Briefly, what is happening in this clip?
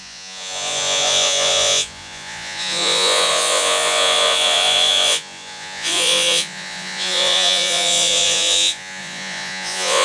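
Rotary carving tool with a burr grinding wood in about a dozen short passes. A steady motor hum runs underneath, and each time the bit bites, a loud, harsh grinding comes in and the tool's whine drops slightly in pitch.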